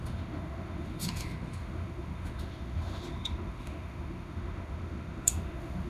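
Black plastic parts of an ASUS dual-band wifi antenna being handled and pressed together: faint rubbing with a few small plastic clicks, the sharpest near the end as the cable is pressed into the base.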